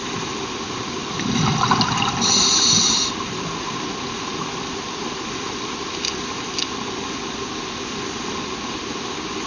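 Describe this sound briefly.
Scuba diver breathing through a regulator underwater: four breaths, each a burst of rumbling bubbles and a bright hiss, over a steady underwater hiss.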